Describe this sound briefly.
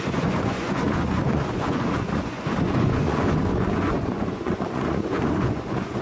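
City bus on the move, heard from inside.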